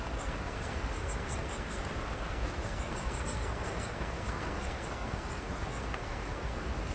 Utena, Lithuania, it's raining under the lime-tree
standing under the lime-tree and listening summer rain